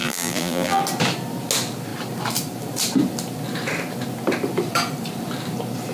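Crab leg shells being cracked and picked apart by hand, heard as a series of sharp cracks and clicks against the dishes. The loudest come in the first two seconds, and they die away after about five seconds.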